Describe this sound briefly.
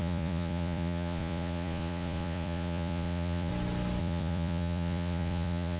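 Steady hiss with a low electrical hum and no other sound: the noise floor of an old video-tape copy running over a blank stretch.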